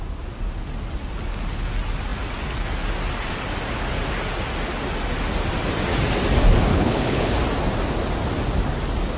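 Steady rushing wash of surf-like noise, like waves breaking on a rocky shore, swelling slowly to a peak about two-thirds of the way through and then easing a little.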